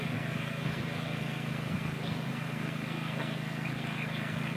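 A steady low hum with a few faint, short high chirps over it.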